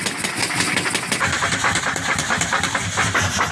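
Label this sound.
power hammer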